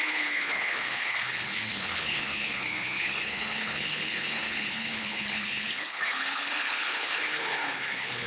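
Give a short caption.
Angle grinder with a cut-off disc cutting into a pickup's ribbed steel bed floor. It runs loud and continuous with a high whine, its motor pitch sagging and recovering as the disc bites.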